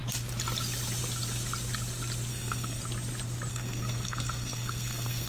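A single sharp click, then faint, irregular bubbling of water in a glass bong as smoke is drawn through it, lasting about five seconds.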